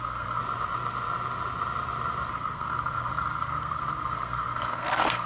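Steady background hum and hiss, with a short rustle of a cardboard snack-bar box being handled and turned over about four and a half seconds in.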